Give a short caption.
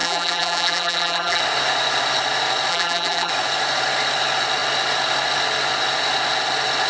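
Steady, unchanging mechanical drone of a running motor.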